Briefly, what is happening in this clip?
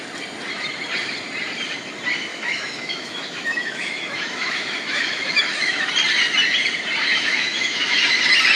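Dense chorus of many rainforest birds calling over one another, full of squawks and squeals.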